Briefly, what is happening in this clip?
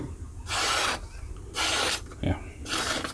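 Hawkbill blade of a Kansept KTC3 folding knife slicing through a sheet of paper in a sharpness test.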